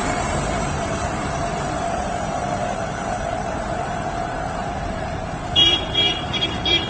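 Steady city street traffic noise from passing motorbikes and rickshaws, then a few short vehicle horn toots about five and a half seconds in.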